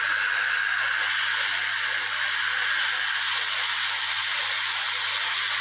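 Hot-air rework station blowing a steady hiss of hot air over the motherboard, with a steady low hum underneath, while a burnt surface-mount component is heated so it can be desoldered and replaced.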